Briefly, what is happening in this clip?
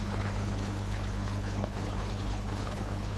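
Steady low hum over even hiss: background noise of an old film soundtrack, with no change or distinct event.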